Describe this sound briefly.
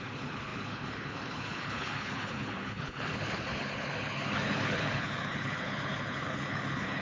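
New Holland CX740 combine harvester running at work harvesting barley: a loud, steady engine and threshing drone.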